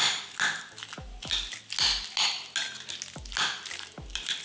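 Metal spoon stirring a thick mayonnaise and cream-cheese spread with chopped green onion and dill in a glass bowl, the spoon clicking against the glass about twice a second.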